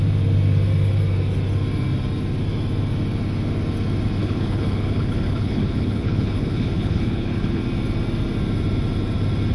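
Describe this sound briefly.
John Deere 4055 tractor's six-cylinder diesel running steadily under load, driving a New Holland pull-type forage chopper that picks up and chops wheat straw, heard from inside the tractor cab as a steady low drone.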